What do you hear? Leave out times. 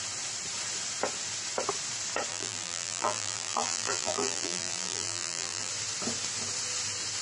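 A spatula stirring cauliflower and mashed peas in a non-stick frying pan, with irregular scrapes and taps against the pan over a steady frying sizzle.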